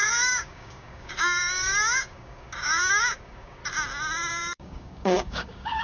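Kitten meowing four times, each meow bending up and down in pitch, then a short, louder cry near the end.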